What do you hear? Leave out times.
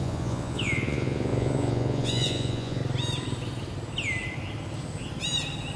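Birds calling.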